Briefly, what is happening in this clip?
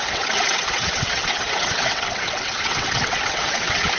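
Mountain creek rushing over rocks.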